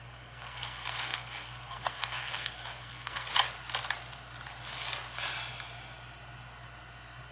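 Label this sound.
handling noise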